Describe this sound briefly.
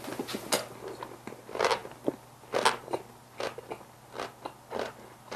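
A person biting and chewing kimchi wraps (napa cabbage kimchi ssam) close to a microphone, with irregular crisp crunches throughout.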